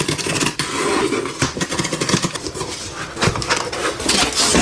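Hands handling a paper mailing envelope: steady rustling and crinkling of the paper, with a few sharper crackles scattered through.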